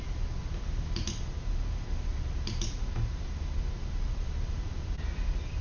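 Three computer mouse clicks, each a quick press-and-release pair of ticks: about half a second in, about two and a half seconds in, and near the end, over a faint low room hum.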